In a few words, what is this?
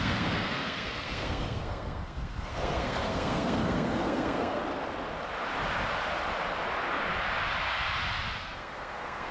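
ocean waves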